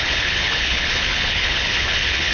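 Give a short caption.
Mountain stream rushing steadily: a constant hiss of flowing water with a low rumble underneath.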